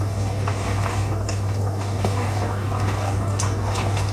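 Chicken curry simmering in a clay pot and being stirred with a wooden spatula: faint scattered pops and soft scraping over a steady low hum.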